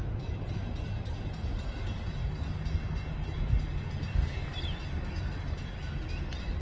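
NSW steam locomotive 3801, a C38 class 4-6-2 Pacific, running toward the listener at speed while still some way off: a steady low rumble of its exhaust and running gear.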